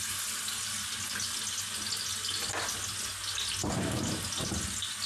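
Cooking oil sizzling with a steady hiss as it heats in a hot steel wok, with a few dull knocks about three and a half seconds in.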